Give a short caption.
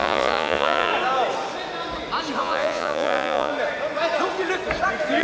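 Crowd of fight spectators shouting and talking, with many voices overlapping and no single voice standing out.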